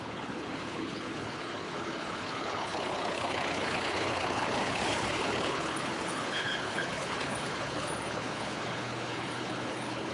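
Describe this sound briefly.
A farm vehicle towing a hay-loader wagon drives past.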